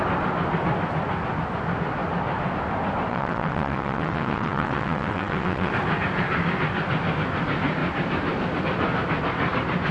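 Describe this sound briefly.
Double-headed steam train approaching.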